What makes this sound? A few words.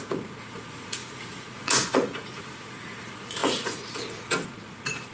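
pliers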